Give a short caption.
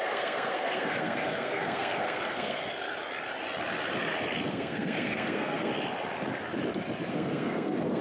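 Propeller aircraft flying a display.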